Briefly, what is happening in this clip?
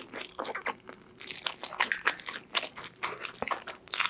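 Close-miked biting and chewing of Chicago-style pepperoni pizza: a dense, irregular run of crisp crunches and mouth sounds.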